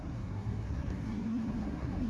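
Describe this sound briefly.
ZiU-683V01 articulated trolleybus pulling out and driving closer, its running noise growing louder. Under it are a steady low hum and general street traffic.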